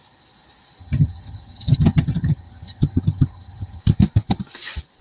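Typing on a computer keyboard: a single keystroke about a second in, then three quick runs of key clicks with short pauses between.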